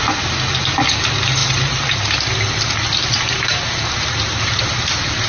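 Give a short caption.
Fish steaks shallow-frying in hot oil in a pan, a steady sizzle and crackle. Scattered sharp clicks of a metal spoon against the pan as the pieces are lifted out.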